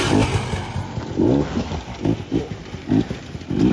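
Enduro dirt bike engine, loud as the bike passes close at the start, then revving up and down over and over as the throttle is worked through the mud.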